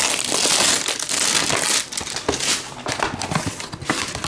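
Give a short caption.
Plastic packaging crinkling and rustling as a box is opened and a black plastic-wrapped pack is handled.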